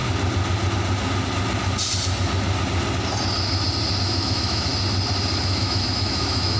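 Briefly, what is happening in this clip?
Diesel engine of a GE-built diesel-electric locomotive running in a steady low drone as the locomotive creeps along.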